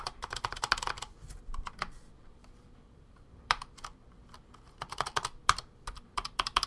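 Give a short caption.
Typing on an IBM/Lexmark M4 rubber-dome keyboard.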